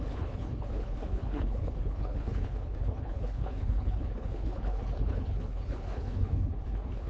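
Steady low rumble of a fishing boat under way at trolling speed, with water washing at the stern and wind.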